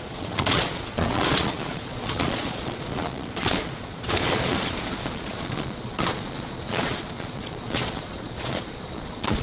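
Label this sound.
knocking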